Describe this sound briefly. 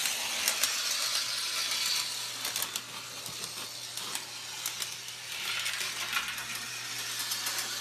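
A steady electrical hum.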